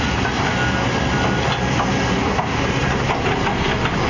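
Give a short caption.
Diesel engines of heavy earthmoving machines, padfoot soil-compactor rollers and dump trucks, running together.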